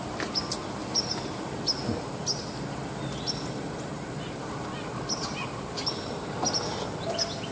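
Birds chirping faintly in short, high, repeated calls over a steady background hiss.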